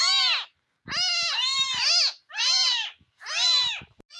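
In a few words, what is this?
kitten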